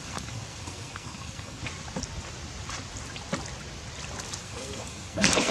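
Water sloshing and lapping as macaques swim and paddle in a pool, with faint small splashes, then one loud splash about five and a half seconds in.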